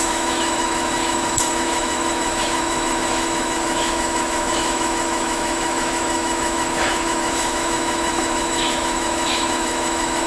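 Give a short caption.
Steady electrical hum and hiss holding several fixed tones, broken by a handful of short sharp clicks spread through it.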